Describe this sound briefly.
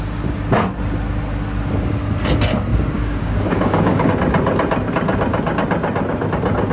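Komatsu PC210 excavator's diesel engine running steadily under work as the boom and bucket move, with scattered sharp metallic clanks.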